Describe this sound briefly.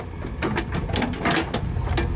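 JCB 3DX Xtra backhoe loader's diesel engine running under load as the backhoe arm digs. The steel bucket clanks and scrapes against stones and soil several times.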